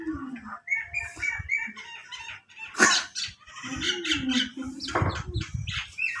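Small birds chirping in quick repeated calls, with two longer low calls that rise and fall, one near the start and one about halfway through.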